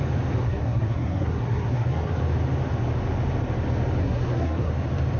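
Steady low drone of a semi-truck's diesel engine and road noise at highway cruise, heard inside the cab.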